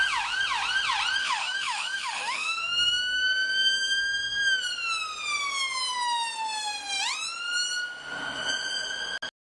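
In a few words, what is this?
siren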